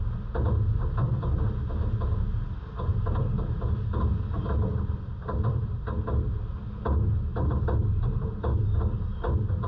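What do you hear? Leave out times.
Heavy rain falling: a dense steady rush with a low rumble underneath and many close drops ticking and splashing.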